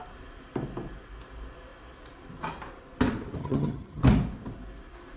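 Kitchen clatter: two light knocks about a second in, then a run of louder knocks and clanks between about three and four and a half seconds, the loudest near the end of that run.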